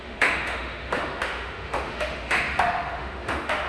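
Table tennis rally: the plastic ball clicking sharply off the table and the paddles in a steady back-and-forth. The clicks come in quick pairs, each pair under a second apart, some with a short ring.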